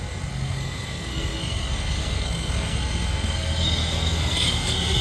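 Ather portable electric tyre inflator running steadily with a low, even drone as its compressor pumps air into a scooter tyre.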